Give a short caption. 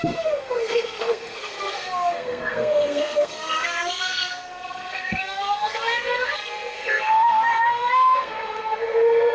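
2011 Formula One cars' 2.4-litre V8 engines running at high revs on track, a continuous high-pitched wail whose pitch slides down and back up a couple of times as the cars brake and accelerate.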